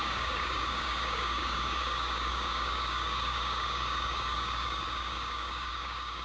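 Sustained wall of electric guitar feedback and amplifier noise left ringing at the end of a rock set: a steady, loud hiss-like drone with a low hum under it, starting to fade near the end.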